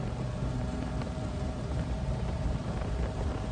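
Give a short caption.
Twin Mercury 2.5-litre 280 V6 two-stroke outboards running hard at high speed, a steady engine drone.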